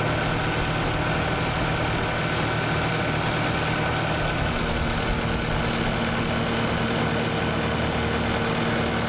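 Case TR310 compact track loader's diesel engine running steadily while the machine carries a load on its forks; a higher steady tone comes in about four seconds in.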